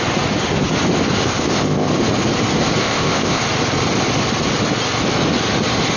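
Steady engine and wind noise from a motorcycle cruising at constant speed on an open highway.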